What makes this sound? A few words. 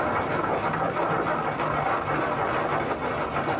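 ink stick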